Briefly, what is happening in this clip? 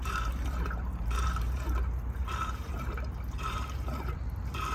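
Gasoline pouring from a red plastic gas can's spout into a plastic lawnmower fuel tank.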